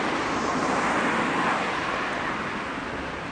Fullmoon Nachtspaziergang Part X
Fullmoon on Istanbul, descending towards Osmanbey